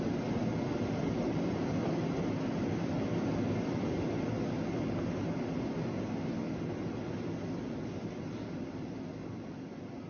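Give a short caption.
Aircraft cabin noise: the steady drone of engines and rushing air heard from inside a plane in flight.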